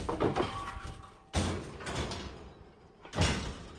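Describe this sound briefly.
Metal clanks, bangs and scraping as scrap air-conditioner condenser units are lifted, dragged and set down in a pickup truck bed. The impacts come at irregular intervals.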